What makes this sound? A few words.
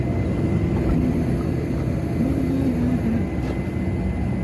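rumble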